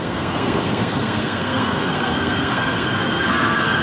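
Railway station concourse ambience: a steady rumble of footsteps, wheeled bags and distant crowd, with a faint high-pitched wheel squeal that grows stronger in the second half.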